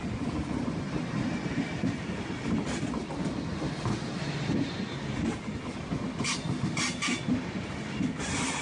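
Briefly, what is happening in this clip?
SBB electric locomotive and double-deck passenger coaches pulling into the station and past the platform.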